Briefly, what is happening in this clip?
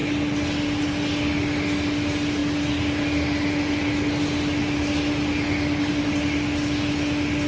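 Aschersleben SZ 2000x1500x9000 guideway grinding machine (built 1988) running at its work: a steady machine hum with one strong low tone and an even hiss that swells and fades a little.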